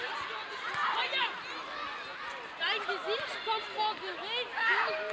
Neustädter Str., Bielefeld, Deutschland - schoolyard
schoolyard noise, talks etc.